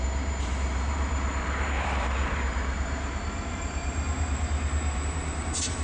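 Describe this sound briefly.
Diesel freight locomotive and its train approaching along the track.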